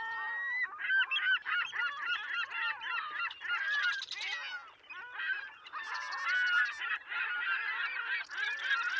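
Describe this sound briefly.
Honking bird calls, like a flock of geese.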